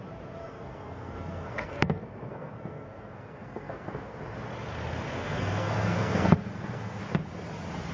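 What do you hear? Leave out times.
Aerial fireworks shells bursting: a string of sharp bangs over a continuous rushing noise.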